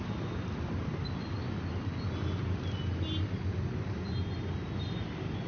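Busy city road traffic: motorbikes, cars, auto-rickshaws and trucks passing in a steady low rumble, with a few short high beeps over it.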